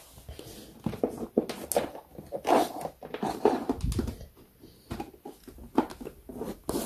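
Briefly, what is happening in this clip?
Handling noise from electrical wires, push-in lever connectors and a power cord being moved about on a laminate floor.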